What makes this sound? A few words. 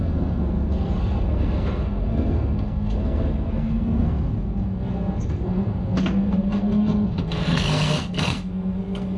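cordless drill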